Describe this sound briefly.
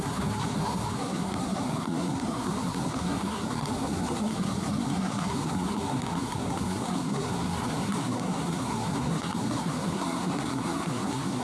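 Diesel locomotive engine idling steadily, a low even hum.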